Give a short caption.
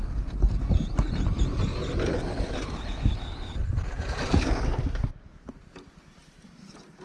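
Team Associated Pro2 SC10 electric RC short-course truck driving hard over dirt and sand, its motor whining up and down with the throttle.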